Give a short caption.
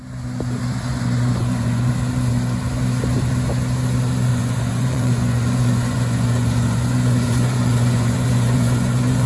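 New Holland TX68 Plus combine harvester working alongside a grain tractor while the combine unloads into the trailer.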